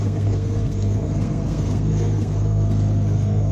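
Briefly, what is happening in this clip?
Small boat's outboard motor running at a steady speed, a constant low drone, with a steady hiss of wind and water.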